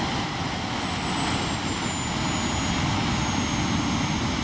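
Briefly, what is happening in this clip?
Handmade turbojet engine with afterburner running on a test stand.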